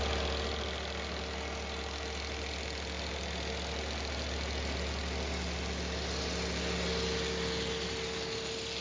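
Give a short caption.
Engine and machinery of a Unimog-mounted MULAG tunnel washer running steadily with a low, even drone.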